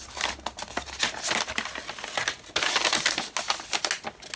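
A folded sheet of paper being opened out and handled, crinkling and rustling in a run of short crackles that die away near the end.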